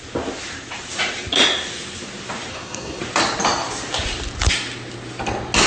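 Scattered light clicks and knocks of footsteps and a hand-held phone being moved. There is one sharp click with a short ring about a second in, and a louder rubbing thump near the end.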